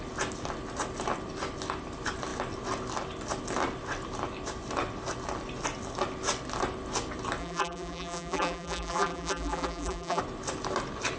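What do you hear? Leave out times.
Biting and chewing corn on the cob: a steady run of small, irregular crunches and wet mouth clicks as kernels are bitten off the cob.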